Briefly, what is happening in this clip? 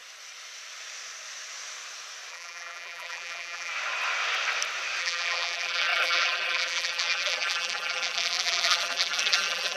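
Airbus A330-200 twin-engine jet airliner at takeoff thrust, climbing out.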